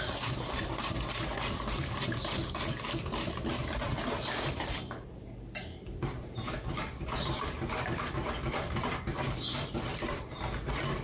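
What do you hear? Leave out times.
Wire whisk beating a thin custard mixture in a stainless steel bowl: a faint, quick, steady pattering of the wires swishing through liquid and ticking against the metal, with a few brief pauses.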